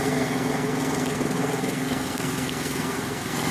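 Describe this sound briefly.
Honda Activa 4G scooter's single-cylinder four-stroke engine running and being revved in steady holds, easing off and picking up again a couple of times, with the abnormal noise through the belt-drive clutch side that is put down to a damaged speed (drive) pulley.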